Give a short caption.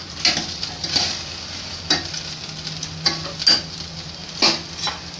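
Steel spoon scraping and clinking against the inside of a stainless steel pressure cooker as broken rice and dry fruits are stirred and roasted in ghee, over a faint steady sizzle.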